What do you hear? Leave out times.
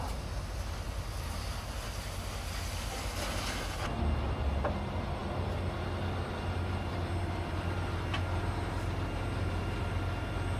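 Heavy diesel truck running steadily with a low hum.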